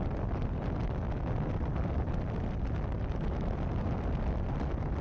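Wind rushing and buffeting over the microphone of a motorcycle riding at speed, mixed with road and engine noise, steady throughout.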